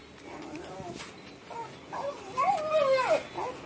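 A dog whining and crying in excitement, a run of wavering cries that rise and fall in pitch, loudest about three seconds in.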